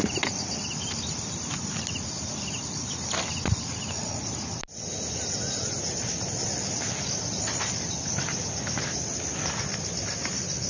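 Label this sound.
insects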